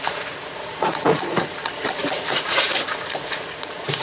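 Single-edge razor blade scraping the exposed copper contacts at the end of an LED tape light, a quick irregular run of short scratchy clicks starting about a second in, cleaning the copper to a shiny finish for good contact in the connector.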